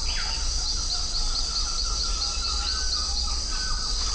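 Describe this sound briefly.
Tropical rainforest ambience at daybreak: steady high insect buzzing and trilling.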